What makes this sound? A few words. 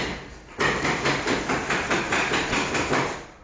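nail gun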